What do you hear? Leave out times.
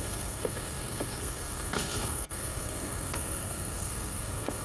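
Steady high-pitched drone of insects, with a handful of short sharp clicks or snaps scattered through it.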